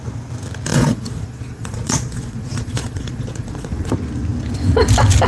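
Handling noises at a craft work table: scattered clicks and rustles, with one sharp click about two seconds in and a quick cluster of clicks and rattles near the end.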